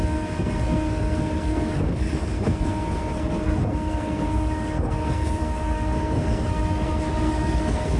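A train running with a heavy, steady rumble, while the locomotive horn sounds one long, steady blast that cuts off about eight seconds in.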